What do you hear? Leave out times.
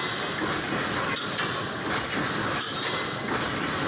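Reinforcing-mesh panel welding machine running.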